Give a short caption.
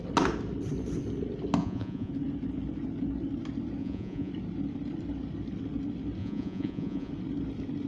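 Water heating to a boil in a stainless steel electric kettle, a steady low bubbling rumble.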